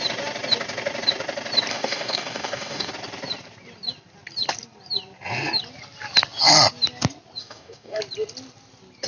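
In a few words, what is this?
cast net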